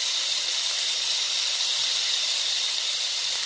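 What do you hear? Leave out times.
Steak searing in a hot nonstick frying pan: a steady, high-pitched sizzle of fat and juices spitting in the oil.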